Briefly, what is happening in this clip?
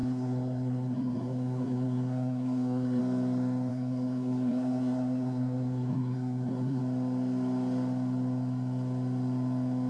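Cabin drone of the Aero Commander 500S Shrike Commander's twin piston engines and propellers at climb power, steady and loud.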